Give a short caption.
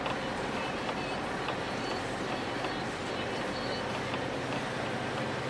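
Inside a moving vehicle's cabin on a snowy road: steady road and engine noise.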